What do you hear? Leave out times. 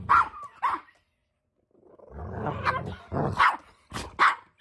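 Dogs barking face to face in repeated clusters of two to four short, sharp barks.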